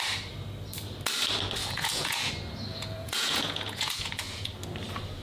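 Plastic toy pistol being worked by hand: a run of sharp plastic clicks and clacks, with three louder snaps among them.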